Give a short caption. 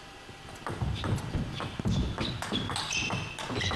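Table tennis rally.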